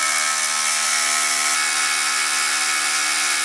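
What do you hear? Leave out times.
Mini milling machine face-milling a hot-rolled mild steel bar to clean up and square its sides, a steady machine hum of several tones.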